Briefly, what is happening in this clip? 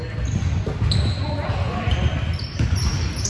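A basketball bouncing on a hardwood gym floor during play, with sneakers squeaking now and then, all echoing in a large gym.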